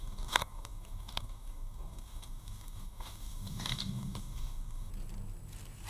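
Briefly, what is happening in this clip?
Crackly rustling and handling noise as the phone is moved through plant leaves, with a few sharp clicks.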